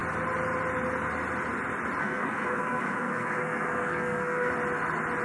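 Steady outdoor background noise: an even, unbroken hiss with a faint low hum and a faint intermittent tone underneath.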